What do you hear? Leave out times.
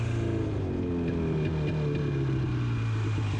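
Two-stroke snowmobile engine under way.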